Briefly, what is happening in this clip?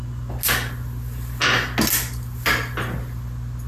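Painter's brush and hands at work: several short scrapes and rustles.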